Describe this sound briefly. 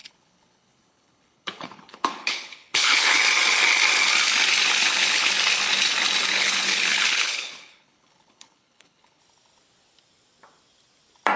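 Dry bread cubes rattle into a plastic chopper bowl.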